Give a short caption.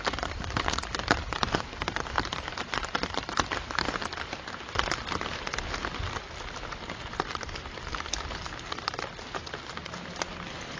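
Steady rain falling, heard as a dense scatter of separate drops ticking sharply close by.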